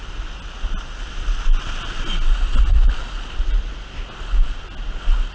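River water rushing, with irregular low thumps on the microphone about once or twice a second.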